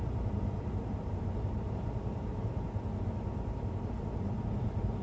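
Cab noise of a semi truck at highway speed: a steady low diesel engine drone mixed with road and tyre noise.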